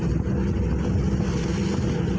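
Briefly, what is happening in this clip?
A seagoing tug's 3,200 hp diesel main engine running steadily under way, a deep, even drone heard from the open deck. Over it, a constant rush of wind and water along the hull.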